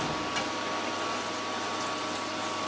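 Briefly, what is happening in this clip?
An Angel stainless-steel twin-gear juicer and an Omega VRT 350 single-auger vertical juicer running at once while they crush oranges.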